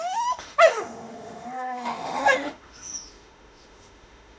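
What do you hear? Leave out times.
A dog 'talking'.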